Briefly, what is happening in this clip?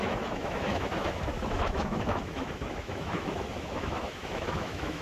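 Hurricane wind buffeting the microphone in rumbling gusts, over a steady rushing noise.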